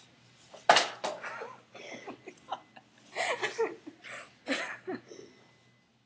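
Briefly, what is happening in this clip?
Muffled voices and giggling in short, irregular bursts.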